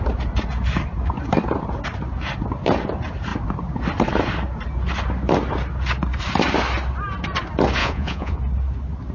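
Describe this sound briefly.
A tennis rally that opens with a serve.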